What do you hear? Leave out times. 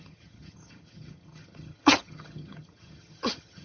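Domestic cat purring while it is petted, a low, steady pulsing rumble.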